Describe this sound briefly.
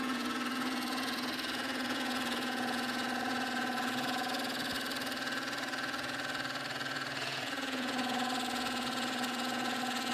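Milling machine cutting a dovetail into a metal block with a dovetail cutter.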